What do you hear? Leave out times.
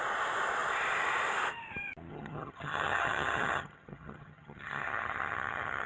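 Water from a garden hose's trigger spray nozzle rushing into a planting hole in dry sandy soil.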